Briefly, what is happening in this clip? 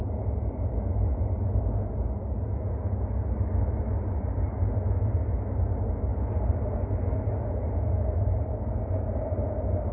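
Steady low rumble of an AS-14 metro train running through a tunnel, heard from inside the car.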